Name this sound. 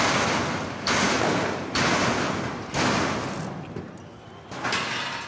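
bangs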